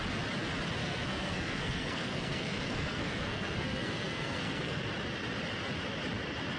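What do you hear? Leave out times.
BM-21 Grad multiple rocket launchers firing a salvo, the launches running together into one steady rushing noise with no separate bangs.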